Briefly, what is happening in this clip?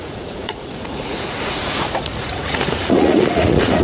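Low steady outdoor background with a single sharp click.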